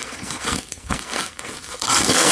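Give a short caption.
Handling noise of packing: white styrofoam inserts scraping against each other and a plastic bag crinkling as a boxed figurine is packed away, in irregular rustles and scrapes.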